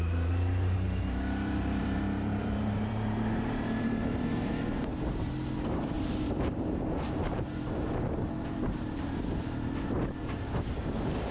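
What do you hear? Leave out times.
Yamaha 40 hp tiller outboard motor revving up as the throttle is opened.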